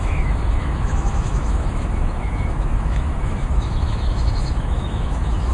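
Outdoor ambience: a steady low rumble of wind on the microphone, with a few faint short bird chirps and a quick trill about four seconds in.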